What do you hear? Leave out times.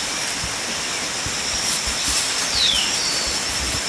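Rural outdoor ambience: an insect drones on one steady high pitch.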